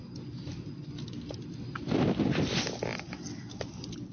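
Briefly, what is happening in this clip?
Small dogs' collar tags jingling and clicking faintly as the leashed dogs move about, over a low steady background rumble.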